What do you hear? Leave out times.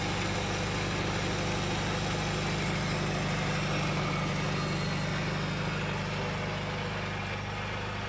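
Small vintage tractor's engine running steadily as it pulls a cultivator through the corn rows, a low, even drone.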